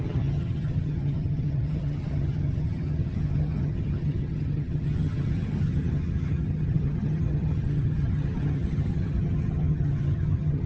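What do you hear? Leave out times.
Steady low rumble of freight-train tank cars rolling past a grade crossing, heard from inside a car's cabin.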